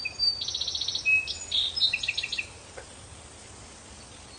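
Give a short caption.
Birds chirping and calling in short clusters of high notes over a steady outdoor background hiss.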